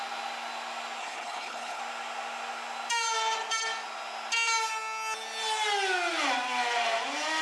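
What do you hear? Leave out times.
Router running in a homemade router table while 2x6 tongue-and-groove decking is fed past the bit to recut its groove.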